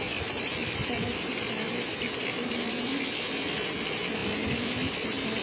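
Fish pieces shallow-frying in hot mustard oil in a frying pan: a steady crackling sizzle.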